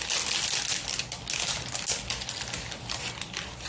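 Clear plastic zip-top bags crinkling and rustling in the hands as they are handled, in irregular crackles that thin out over the last couple of seconds.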